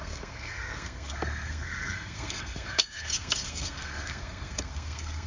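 Crows cawing repeatedly over a steady low rumble of traffic. A large knife strikes a wooden chopping stump with a sharp knock about two and a half seconds in, followed by a few lighter knocks and clicks.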